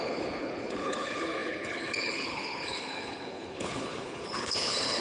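Badminton rally: shoes squeaking on the court floor, with two sharp racket hits on the shuttlecock, one about one and a half seconds in and one near the end.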